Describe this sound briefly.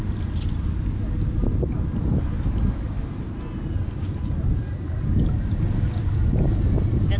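Wind buffeting the microphone outdoors: a steady, uneven low rumble, with a few faint clicks.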